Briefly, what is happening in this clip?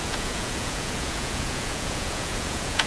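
Steady hiss from the recording's noise floor, with two faint clicks.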